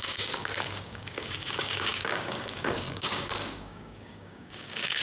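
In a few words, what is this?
snack packet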